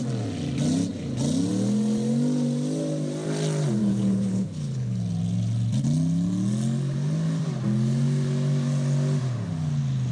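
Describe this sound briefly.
Mud-bog mega truck's engine revving hard, its pitch rising and falling over and over as it churns through mud.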